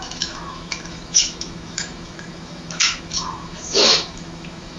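Small metal clicks and taps from handling an air rifle's valve assembly and a small hand tool, with a sharp click about three seconds in and a short, louder clatter about four seconds in as the tool is put down on the table.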